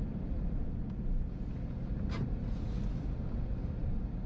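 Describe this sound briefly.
Car engine and tyre noise on wet pavement, heard from inside the car while driving.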